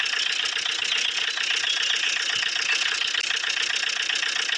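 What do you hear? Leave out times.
Motor running steadily with a fast, even rattle, holding the same speed throughout.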